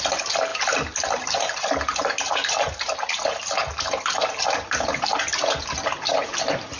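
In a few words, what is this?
dog drinking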